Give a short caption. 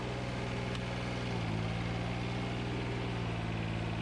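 A John Deere lawn tractor's engine, just started, running with its speed rising and falling.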